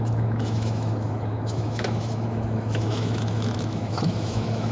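Gloved hands working a vacuum hose off a car's evaporative purge valve: light rustling and a few small clicks, the sharpest about four seconds in. Under it runs a steady low hum, consistent with the Chevy Cobalt's four-cylinder engine idling for a running vacuum test of the purge valve.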